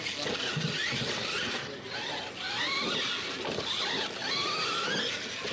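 Losi LMT radio-controlled monster trucks racing: their brushless electric motors whine, the pitch rising and falling with the throttle as several trucks run at once. A few thumps near the start and one in the middle, as the trucks land off jumps.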